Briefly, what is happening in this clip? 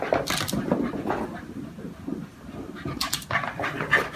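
Young Scottish terrier panting, winded from running laps, with a few sharp clicks scattered through.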